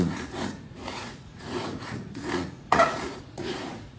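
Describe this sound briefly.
Metal spatula scraping and stirring a thick sugar mixture in a metal wok: a run of repeated rasping strokes.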